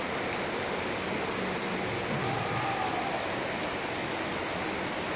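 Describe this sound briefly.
Heavy rain pouring down steadily: a constant, even hiss of the downpour on the road, roof and trees.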